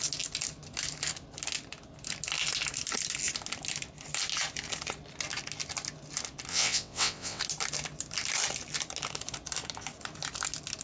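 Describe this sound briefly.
Foil wrapper of a Pokémon trading-card booster pack crinkling and tearing as it is torn open by hand, a long run of sharp crackles.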